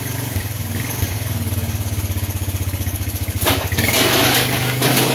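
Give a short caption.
A 1989 Suzuki 160cc ATV's engine runs close by as it pulls away plowing snow.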